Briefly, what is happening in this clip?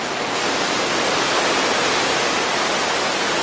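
Steady rushing of seawater churning along a moving cruise ship's hull, swelling and easing slowly.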